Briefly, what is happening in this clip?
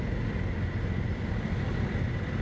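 Motorcycle engine running steadily at low speed, heard close up from the rider's own bike, with other motorcycles running around it in a slow-moving column.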